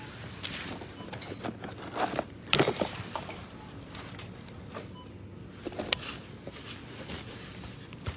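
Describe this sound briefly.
Supermarket ambience: a steady low hum under scattered clicks, knocks and rustles, with footsteps.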